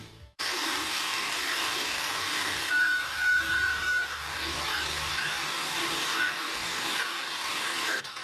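Genie material lift raising a timber beam: a loud, steady mechanical whirring with a low hum and an on-and-off high whine, which stops abruptly near the end and gives way to a run of rapid, even clicks.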